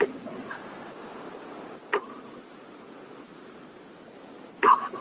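Three sharp clicks, about two seconds apart, over faint room hiss on a call's audio; the last click has a short tail.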